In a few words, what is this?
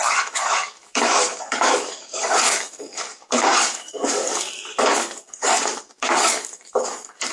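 spatula stirring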